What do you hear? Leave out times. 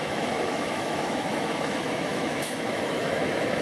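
A handheld gas torch burning steadily, its flame heating the bend of a motorcycle muffler's inlet pipe so that the bend can be straightened.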